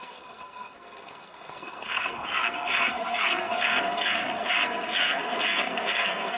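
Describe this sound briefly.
Hand-cranked ice auger drilling into lake ice.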